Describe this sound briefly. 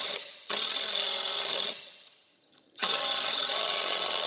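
Cordless drill driving a long wood screw into a board, its motor running in three bursts with short pauses between them.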